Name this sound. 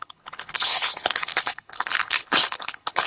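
foil wrapper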